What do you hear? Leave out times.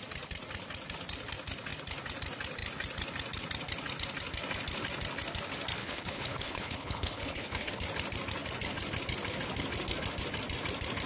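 Scale-model Nash gas engine running with a fast, even beat of firing strokes.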